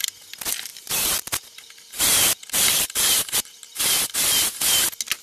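Cordless drill with a 5 mm bit boring a row of holes into a wooden panel through a drilling jig: about seven short bursts of drilling, each under half a second, with sharp clicks between them. Near the end the drill's whine falls as it spins down and stops.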